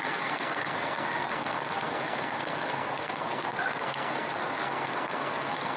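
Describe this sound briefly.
Steady noise of a working structure fire and the fire apparatus around it: a constant rumble and hiss with scattered sharp crackles.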